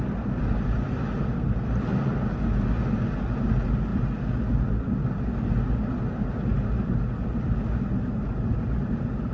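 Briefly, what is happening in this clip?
Heavy rain with big drops pelting a car's roof and windshield, heard from inside the car, as a steady dense hiss with a deep rumble under it, along with gusting wind.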